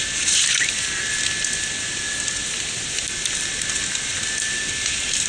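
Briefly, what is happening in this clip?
Small clicks and scratchy rustling from a screwdriver and fingers working on an Asus G50V laptop's copper heatsink and fan assembly.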